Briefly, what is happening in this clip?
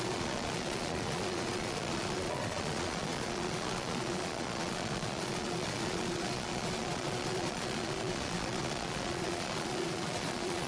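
Peddinghaus BDL 1250/9A structural steel beam drilling line running: a loud, steady mechanical noise, with a steady tone that keeps cutting in and out, while a steel beam is carried along the roller conveyor.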